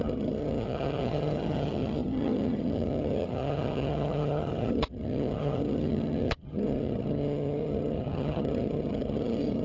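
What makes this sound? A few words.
engine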